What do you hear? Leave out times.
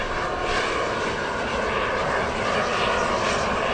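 Fixed-wing aircraft engines running loudly and steadily, with a whine that slowly wavers up and down in pitch.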